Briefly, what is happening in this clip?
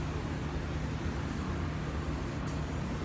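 Paint spray booth ventilation fans running: a steady, loud rush of air over a low hum.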